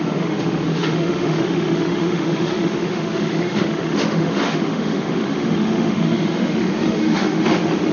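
A steady low mechanical hum with a few faint clicks over it.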